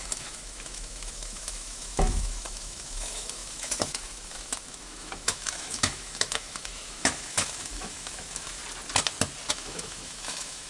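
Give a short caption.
Skewers of heart and chicken grilling over hot charcoal: juices and fat sizzling with a steady hiss and frequent sharp crackles and pops.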